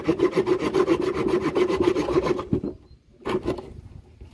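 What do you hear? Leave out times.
Hand pruning saw cutting through a split bamboo strip on a wooden bench, in fast back-and-forth strokes.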